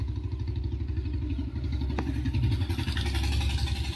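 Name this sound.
motorcycle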